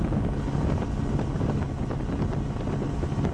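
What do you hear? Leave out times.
Tiller-steered outboard motor running steadily at speed, pushing a small aluminium fishing boat, with water rushing past and wind buffeting the microphone.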